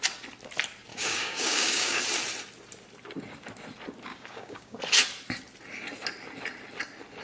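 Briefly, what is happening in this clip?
A person slurping instant noodles and chewing with mouth sounds.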